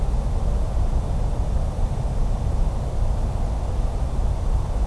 Dorridge, West Midlands, UK - Garden 2
3 minute recording of my back garden recorded on a Yamaha Pocketrak